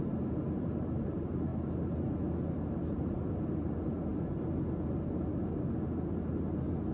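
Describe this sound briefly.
Steady cabin noise inside a Boeing 737-800 in flight: the CFM56-7B turbofan engines and rushing airflow make a loud, even, low drone.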